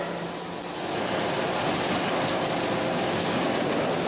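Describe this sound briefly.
Metal handling on a hot-forging line with a furnace and a cross wedge rolling machine.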